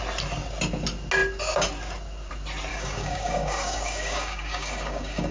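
Metal spoon stirring thick tomato soup in a pot, scraping and rubbing along the bottom and sides, with a few light clinks against the pot between about a half and one and a half seconds in.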